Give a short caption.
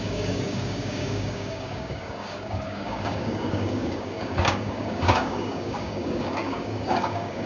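Wet towels being stuffed by hand into a front-loading washing machine's drum.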